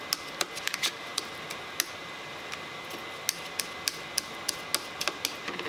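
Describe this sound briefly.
Metal fork mashing garlic in a ceramic bowl.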